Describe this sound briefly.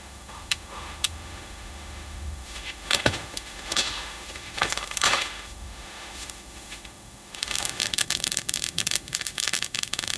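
Small wood campfire crackling.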